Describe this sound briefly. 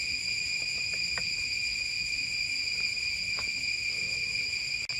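Insects singing in a steady, shrill high-pitched drone that holds one pitch without a break, with a few faint taps and crackles from a stick stirring campfire embers.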